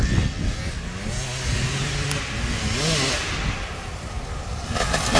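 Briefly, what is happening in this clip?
Motocross dirt bike engine revving as the bike rides by and comes closer, its pitch rising and falling with the throttle.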